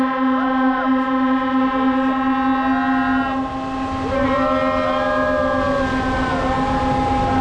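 Ship horns hold a long, steady blast while siren tones rise and fall over it, greeting a ship launch. From about three and a half seconds in, the rush and splash of water grows louder as the hull slides into the sea and the launch wave surges up.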